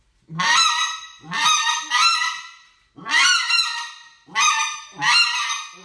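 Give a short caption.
Riceland Custom Calls (RCC) goose call, which the host later says is polyurethane, blown in a run of about ten sharp honks. Each honk breaks from a short low note up to a high ringing one, and the high notes carry a noticeable room echo.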